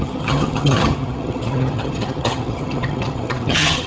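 Plastic DJI Phantom 4 flight battery scraping and clicking as it is slid into the drone's battery bay, with a louder click near the end as it seats.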